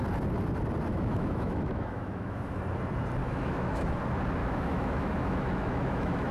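Loud, steady rushing of road and wind noise from a car driving at highway speed, heard from inside the car.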